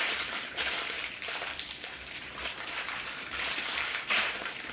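Clear plastic bag of powdered pancake mix crinkling and rustling as it is squeezed and worked in the hands, in irregular bursts.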